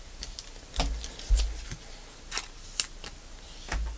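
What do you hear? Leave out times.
Football trading cards handled by hand: flicked through and set down in stacks on a tabletop, making scattered, irregular soft clicks and paper taps. A few duller knocks on the table come among them.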